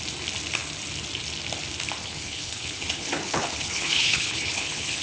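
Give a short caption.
Red snapper fillet frying in bubbling butter in a skillet.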